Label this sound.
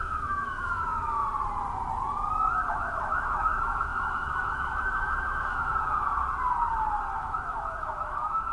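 siren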